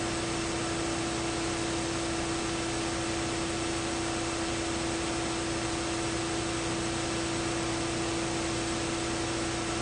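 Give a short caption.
Steady electrical hum, one mid-pitched tone with fainter fixed tones, over a constant hiss. There is no game sound: the recording carries no program audio, only its own noise.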